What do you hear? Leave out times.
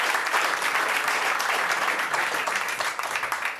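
Audience applauding.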